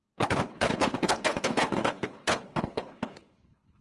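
Rapid rifle fire: about twenty shots in quick, uneven succession, starting a third of a second in and stopping just past three seconds, each crack trailed by a short echo that dies away after the last shot.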